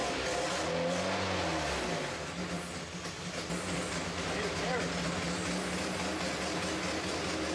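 Nissan 240SX engine running with its hood open, revs rising and falling once about a second in, then settling to a steady idle. The engine is idling to bleed its cooling system, and the owner suspects a remaining vacuum leak.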